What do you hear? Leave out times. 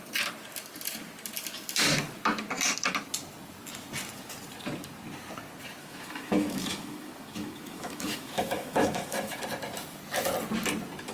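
Pliers and a prying tool working at a nail under a loose strip of mahogany on a chest's top edge: irregular scraping and small clicks of metal on wood, with three sharp clicks spaced through.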